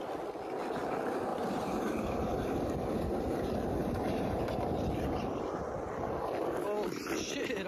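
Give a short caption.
Skateboard wheels rolling over rough street asphalt.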